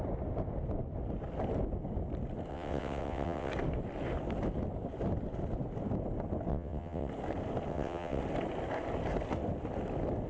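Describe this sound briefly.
Wind rushing over the microphone of a camera on a Nukeproof Mega mountain bike, mixed with the tyres rolling over a gravel track and a scatter of small clicks and knocks from stones and the bike.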